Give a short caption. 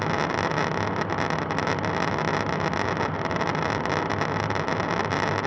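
Steady in-flight cabin noise of a KC-135 Stratotanker, heard from inside the boom operator's station: an even rush of engine and airflow noise with a constant hum, unchanging throughout.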